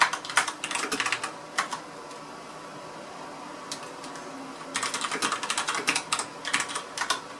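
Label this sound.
keyboard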